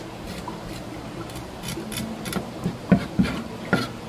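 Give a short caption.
Knife cutting a small shark fillet on a cutting board: scattered light clicks and scrapes of the blade through the flesh and against the board.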